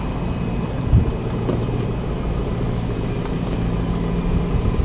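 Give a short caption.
Diesel engine idling steadily, a low even hum.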